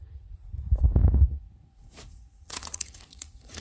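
A perfume box's packaging being torn open by hand: a loud low handling bump about a second in, then crinkling and tearing of the wrapping near the end.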